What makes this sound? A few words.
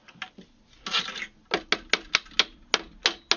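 hammer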